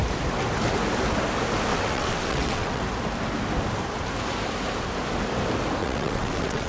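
Wind buffeting the microphone in uneven low gusts over a steady hiss of sea and surf.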